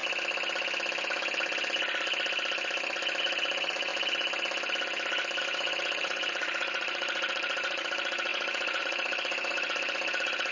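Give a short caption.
PM Research Solar Engine #3, a small flame-licker (vacuum) engine, running steadily with a fast, even mechanical clatter as its flywheel spins.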